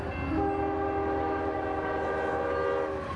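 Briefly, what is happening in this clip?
A bell ringing steadily while the lead locomotive, a GE Evolution-series (GEVO), sounds its chime horn in the grade-crossing pattern: two long blasts, a short one and a final long one.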